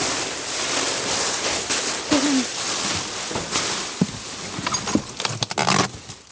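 Plastic trash bags crinkling and rustling, with cardboard boxes scraping and knocking, as they are shifted about by hand in a dumpster.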